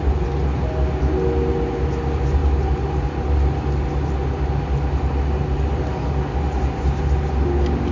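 Steady low mechanical rumble, with faint wavering hum tones above it and a few light clicks.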